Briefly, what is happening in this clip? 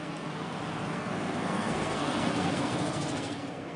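1969 Porsche 912's air-cooled flat-four engine driving past several times, its pitch climbing and dropping back as it accelerates through the gears. The sound swells and fades repeatedly.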